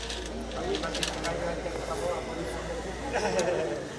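Street ambience: indistinct background voices over a steady low rumble, with a few light clicks early on and a woman laughing briefly near the end.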